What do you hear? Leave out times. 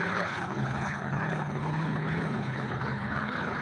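Monster truck engines revving hard, the pitch climbing and falling over and over as the trucks accelerate and back off.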